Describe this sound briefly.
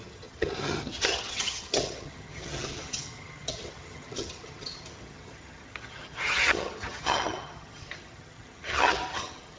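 Claw hammer driving small nails into a wooden birdhouse roof.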